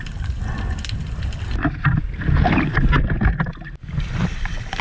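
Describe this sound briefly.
Muffled sound of the sea recorded by an underwater camera: a low steady rumble of moving water, with scattered knocks and clicks against the housing.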